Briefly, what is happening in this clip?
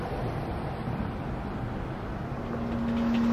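Wind buffeting the microphone.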